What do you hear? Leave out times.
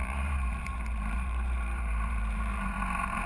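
Honda CR125's two-stroke single-cylinder engine running under a rider on a dirt trail.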